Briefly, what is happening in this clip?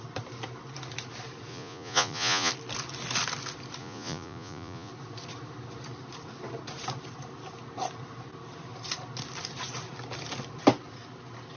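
Paper and cardboard being handled: tissue paper rustling and crinkling as a parcel is unpacked, with scattered clicks and taps.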